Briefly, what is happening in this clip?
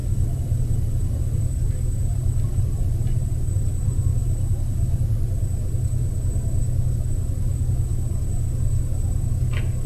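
Steady low background rumble with a faint high-pitched whine.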